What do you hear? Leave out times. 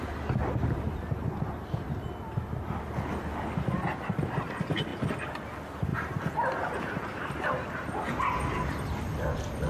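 Show-jumping horse cantering on turf between fences: a run of dull hoofbeats.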